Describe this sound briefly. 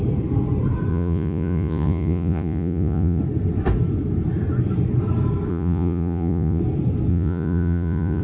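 Airliner cabin noise: the steady, loud low drone of jet engines and airflow heard inside the passenger cabin.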